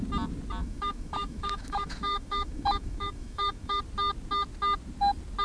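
Metal detector sounding repeated short target beeps, about three to four a second, mostly at one mid pitch with a few lower tones, as the coil sweeps back and forth over a buried target, which the detectorist takes for another pull tab.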